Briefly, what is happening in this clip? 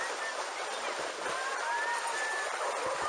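Shallow pool water splashing under many wading dogs and people, with the hubbub of a distant crowd and scattered far-off calls.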